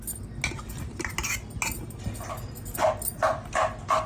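A spoon knocking and scraping against a steel mixer-grinder jar as thick chutney is scraped out into a bowl, a few sharp knocks about half a second apart. In the second half comes a quick run of about five short pitched sounds.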